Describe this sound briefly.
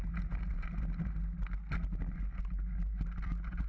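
Mountain bike riding fast down a dirt singletrack, heard from a camera mounted on the bike or rider: steady wind rumble on the microphone, with frequent rattles and knocks from the bike jolting over the rough trail.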